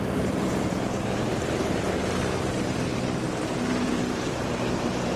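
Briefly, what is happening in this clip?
A formation of military helicopters flying low overhead, their rotors beating steadily in a loud, continuous chop.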